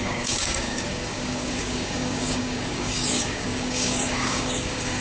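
A felt-tip highlighter rubbing across paper in a few short strokes while a box is drawn around the answer, with a couple of light clicks about half a second in and a faint steady hum underneath.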